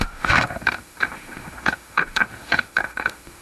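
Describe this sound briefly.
Footsteps crunching and scuffing over rubble and broken debris on a derelict building's floor.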